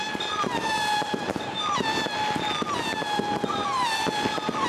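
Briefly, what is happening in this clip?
Fireworks going off in a street.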